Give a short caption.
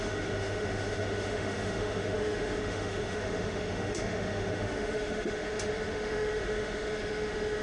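Spray-booth extraction fan running with a steady hum and whine.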